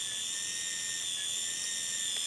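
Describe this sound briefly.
Olympus Superzoom 76S's built-in motor rewinding the film into its cassette.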